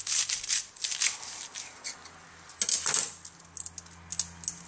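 A knife cutting through fresh celery on a countertop: crisp crunching snaps in the first second or so, a louder clack about three seconds in, then a few light crackles of the leaves being handled.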